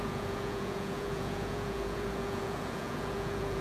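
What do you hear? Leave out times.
Roller-conveyor shot blasting machine running.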